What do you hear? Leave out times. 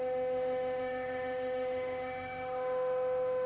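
Thickness planer running with a steady high whine.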